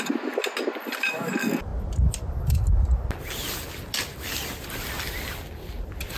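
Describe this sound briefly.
Tent setup handling noise: nylon tent fabric rustling and sections of shock-corded tent poles clicking together, with scattered light clicks and scrapes.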